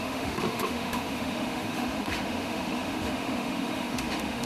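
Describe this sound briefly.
Steady mechanical hum of a fan running.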